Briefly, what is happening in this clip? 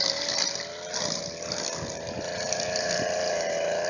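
String trimmer running while it cuts grass, its motor pitch rising and falling steadily as the load changes.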